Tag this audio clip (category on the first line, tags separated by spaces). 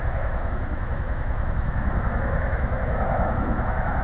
Soundscapes > Nature
meadow natural-soundscape nature raspberry-pi